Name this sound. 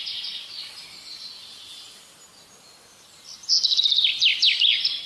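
bird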